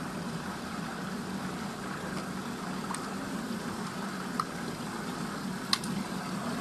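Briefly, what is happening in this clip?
Steady rushing of water swirling down a whirlpool drain hole.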